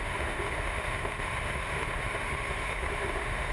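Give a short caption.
Motorcycle cruising at a steady highway speed, heard from the rider's position: a constant engine drone under heavy wind noise on the microphone, with no change in speed.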